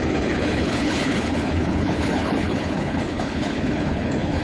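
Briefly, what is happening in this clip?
Freight cars of a manifest train rolling past, their steel wheels running over the rails in a steady loud rumble, with faint high steady tones running through it.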